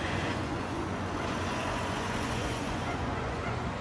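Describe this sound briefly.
Steady street noise from passing vehicles and a waiting roadside crowd's chatter.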